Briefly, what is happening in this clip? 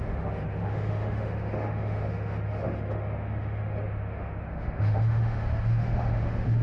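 An M813 6x6 truck's Cummins 250 inline-six diesel runs steadily as the loaded truck drives off.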